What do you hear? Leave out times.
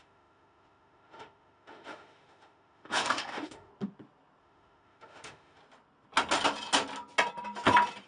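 Scattered knocks and rustling.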